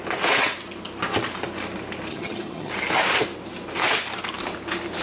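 Plastic zip-top bags crinkling as they are handled and opened, in three short rustles about half a second, three seconds and four seconds in.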